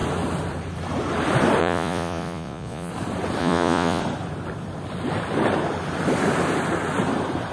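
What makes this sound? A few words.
waves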